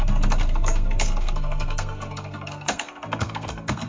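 Fast typing on a Kinesis Freestyle Pro split mechanical keyboard: a quick, irregular run of key clicks. A low hum sits underneath and fades out about three seconds in.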